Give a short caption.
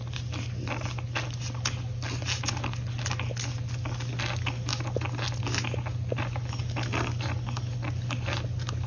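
Week-old French bulldog puppies suckling, a dense run of wet smacking and clicking sounds over a steady low hum.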